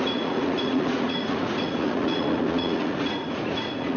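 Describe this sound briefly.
Loaded timber wagons of a freight train rolling over a level crossing, a steady rumble with frequent wheel clicks over the rail joints and crossing. A steady high ringing runs over it from the crossing's warning bell.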